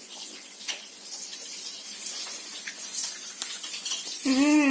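Salt fish frying in oil in a pan, a steady sizzle, with a sharp click about a second in. Near the end a short voiced hum, rising then falling in pitch, is the loudest sound.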